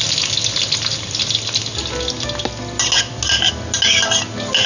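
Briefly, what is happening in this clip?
Sliced garlic and shallots sizzling in hot oil in an aluminium wok, starting the moment they go in, with spring onions added.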